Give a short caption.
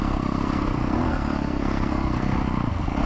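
Yamaha YZ250FX dirt bike's four-stroke single-cylinder engine being ridden.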